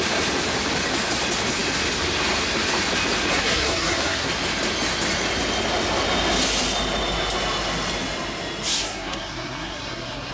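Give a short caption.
Union Pacific grain train's covered hopper cars rolling past at close range: a steady rumble and clatter of steel wheels on the rails.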